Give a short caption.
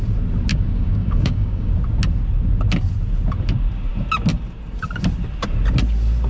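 Car cabin noise while driving on a wet road: a steady rumble of tyres and engine.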